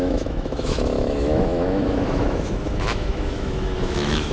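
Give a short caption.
KTM motocross bike's engine heard on board from the rider's helmet, revving up and falling off again and again as it is ridden around the track.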